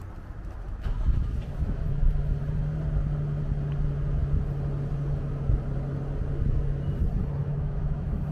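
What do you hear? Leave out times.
A car engine idling.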